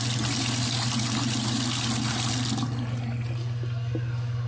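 Bathroom sink faucet running, its stream splashing into the basin and down the open drain. The flow is turned off about two and a half seconds in, leaving only faint running and dripping water.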